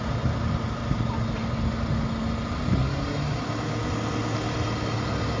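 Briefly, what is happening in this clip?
A truck engine idling steadily, with people talking in the background.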